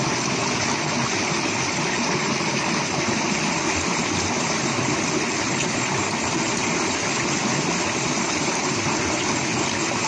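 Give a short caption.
Steady rush of a shallow rocky stream, water running over and between boulders.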